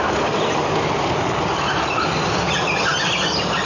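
Automatic car wash running: big spinning cloth brushes slapping against the pickup and water spraying, a loud, steady wash of noise.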